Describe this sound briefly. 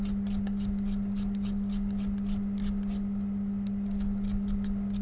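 A julienne peeler scraping thin strips off a raw potato.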